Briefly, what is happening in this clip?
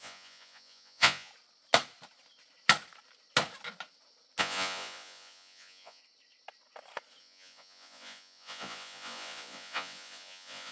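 Machete chopping into a green bamboo culm.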